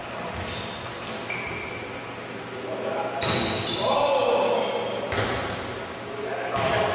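Indoor volleyball rally: about four sharp smacks of hands and arms striking the ball, each echoing in the gym hall, with short high sneaker squeaks on the hardwood floor. Men's voices call out in the middle of the rally.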